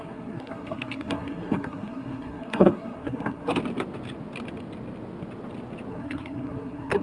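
Scattered knocks and clunks of fishing gear being handled in a small boat, the loudest about two and a half seconds in, over a steady background hiss.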